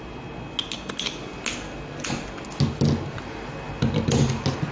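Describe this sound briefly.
Screwdriver and small steel kit parts being handled and screwed together: scattered light metal clicks and clinks.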